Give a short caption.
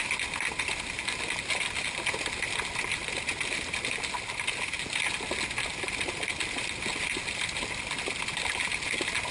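Underwater ambience picked up by a camera resting on the seabed: a steady crackle of many small clicks, with a faint steady tone underneath.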